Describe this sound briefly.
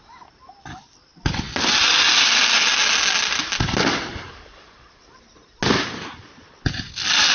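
Aerial fireworks shells bursting: about ten sharp booms at uneven intervals, each trailing off.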